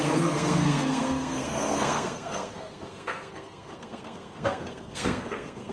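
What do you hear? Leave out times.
Vintage BLS Ae 6/8 electric locomotive moving slowly.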